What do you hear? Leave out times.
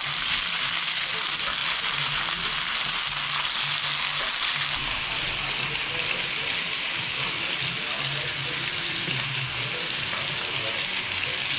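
Bonito fillets sizzling in hot oil in a skillet. The sizzle grows louder as more fillets go into the pan.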